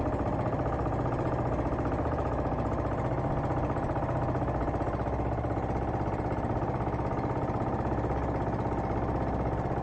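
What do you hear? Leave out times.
Outrigger fishing boat's engine running steadily under way, a loud low drone.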